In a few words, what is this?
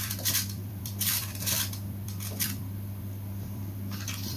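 handling noise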